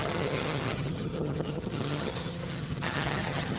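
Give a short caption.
Wind rumbling steadily on the handheld camera's microphone, over outdoor street ambience.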